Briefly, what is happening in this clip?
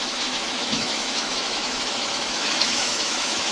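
Masala fish curry sizzling in the pan as it finishes cooking on the flame.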